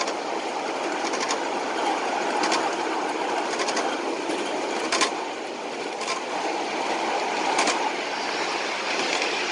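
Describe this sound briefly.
Ride-on scale model train of empty coal hoppers rolling along its track, a steady running rumble with irregular sharp clicks as the wheels pass over rail joints.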